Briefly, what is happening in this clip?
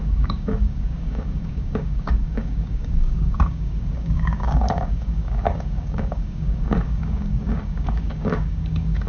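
Close-up biting and chewing of a damp block of Barsuk (Badger) chalk: frequent irregular crunches as pieces break off and are ground between the teeth, over a steady low hum.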